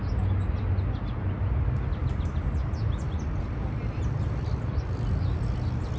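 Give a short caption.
Outdoor spring ambience: small birds chirping now and then over a low rumble that swells and fades several times.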